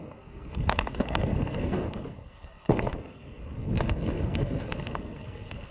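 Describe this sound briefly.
Wind rushing over a helmet-mounted GoPro on a BMX bike riding a dirt-jump line, with tyres on packed dirt and the bike rattling.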